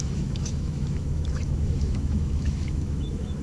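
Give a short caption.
Low, steady rumble of wind buffeting the microphone, with a few faint clicks over it.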